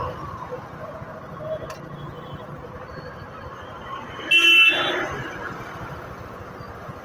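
A vehicle horn honks once, briefly, about four and a half seconds in, over steady engine and traffic noise of motorcycles and cars moving slowly.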